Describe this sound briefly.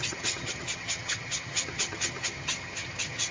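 A dry ink brush scrubbed rapidly back and forth over cream cardstock to ink and age it.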